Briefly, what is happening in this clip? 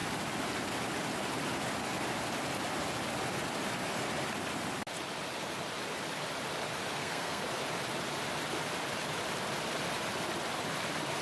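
Water pouring over a small rocky waterfall into a stream pool, a loud, steady rush.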